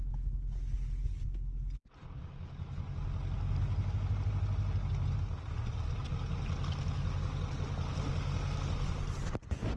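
Lifted Power Stroke diesel pickup's engine running steadily with a deep rumble, broken by a brief cut about one and a half seconds in and again near the end.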